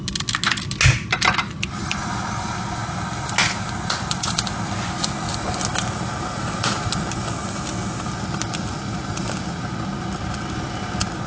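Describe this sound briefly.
A few clicks and taps.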